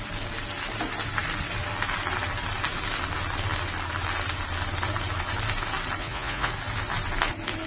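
Chopped okra and onions sizzling in hot mustard oil in a kadhai: a steady frying hiss with scattered small crackles and pops.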